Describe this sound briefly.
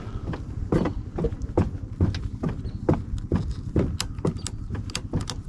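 Snowmobile engine idling low and steady.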